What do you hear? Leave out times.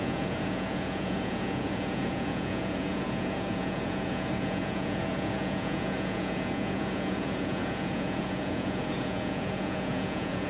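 Truck-mounted swabbing rig running steadily: an even engine and machinery drone with a low hum.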